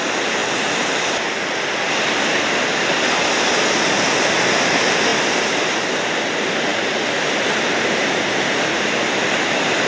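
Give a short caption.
Ocean surf.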